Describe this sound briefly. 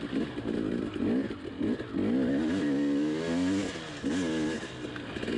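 Dirt bike engine revving up and down as it is ridden along a trail.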